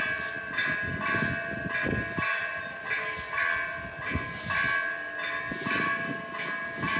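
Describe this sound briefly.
Heavy rain pouring onto a flooded paved plaza, a steady hiss.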